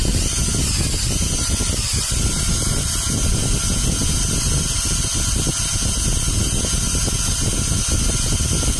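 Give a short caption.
Cordless drill motor running steadily at speed, spinning a metal part clamped in its chuck while it is sanded smooth, a constant whine over a rough hiss.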